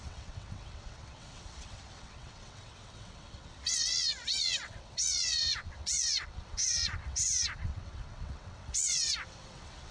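A tree frog screaming distress calls while seized by a black racer snake: about seven loud, high-pitched, wavering cries in quick succession, starting about three and a half seconds in and stopping about a second before the end.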